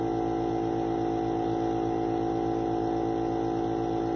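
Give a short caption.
Steady, unchanging machine hum from the spray-painting equipment feeding the paint gun.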